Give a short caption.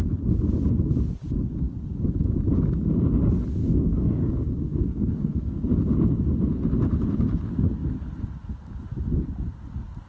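Wind buffeting the microphone in gusts.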